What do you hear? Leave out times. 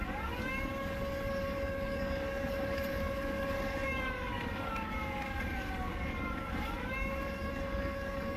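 Air-raid siren wailing.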